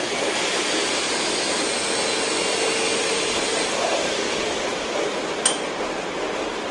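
Steady background hiss with a single sharp metallic click a little over five seconds in, a hand tool touching the Pulsar 150 engine while the tappet nuts are being set.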